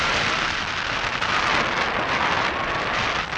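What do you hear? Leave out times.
Wind rushing over the microphone of a wing-mounted camera on a hang glider in flight, loud and steady.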